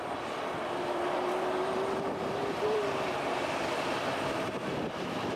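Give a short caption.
Boeing 737 jet engines running as the airliner moves on the apron, a steady rushing noise.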